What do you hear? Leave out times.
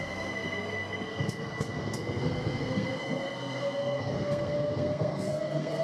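Southern Class 377 Electrostar electric multiple unit pulling away and accelerating. Its traction motors whine, rising steadily in pitch as it gathers speed, over the rumble of wheels on the rails with scattered clicks.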